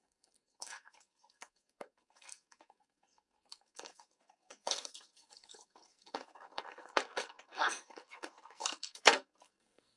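A small cardboard box is opened by hand without a knife: fingernail scratching and picking at the sealed flap, with scraping and tearing of card. Then cardboard and plastic packaging rustle and crackle as a clear plastic case is drawn out, with a sharp snap near the end.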